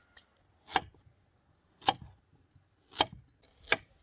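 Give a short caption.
Kitchen knife chopping carrots on a wooden cutting board.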